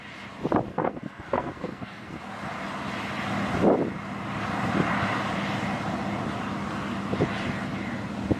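Claas Lexion 780 combine harvester and Fendt 730 Vario tractor running steadily side by side while the combine unloads grain: a continuous machinery drone with a steady low hum. Wind buffets the microphone in short thumps several times.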